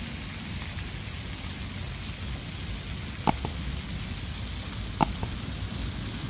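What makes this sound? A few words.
traffic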